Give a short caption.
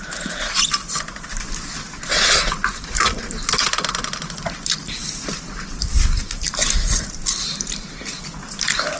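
Someone eating: chewing and crunching.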